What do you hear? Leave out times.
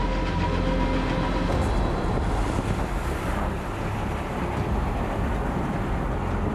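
Kenworth grain semi-truck running on a highway: steady diesel engine and tyre noise.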